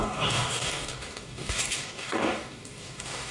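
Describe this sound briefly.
Moulded plastic tray and polystyrene packing being handled as a large spiral light bulb is lifted out: scraping and creaking, with a few clicks.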